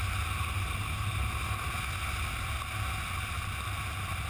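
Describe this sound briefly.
Motorcycle cruising at steady highway speed: wind rush and low buffeting on the microphone, with engine and tyre noise underneath.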